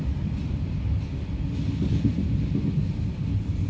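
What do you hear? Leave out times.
Train running on the rails.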